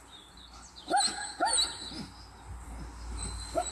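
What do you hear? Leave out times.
A dog barking.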